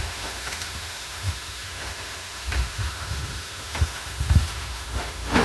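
Frozen ground beef patties sizzling faintly in a frying pan as they thaw and cook, with the scrape and occasional knock of a spatula breaking them apart in the pan; one knock about five seconds in is the loudest.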